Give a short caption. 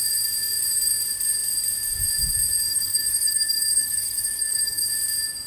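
Altar bell ringing continuously in several high, steady tones.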